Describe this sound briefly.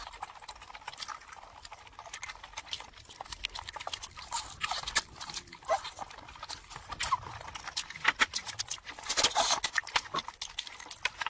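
Close-miked chewing and mouth sounds from eating mutton curry with soft luchi: dense wet clicks and smacks.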